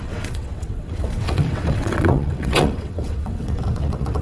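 DeWalt trigger bar clamps being squeezed and set against wooden boards: a few separate clicks and knocks, the loudest about three seconds in.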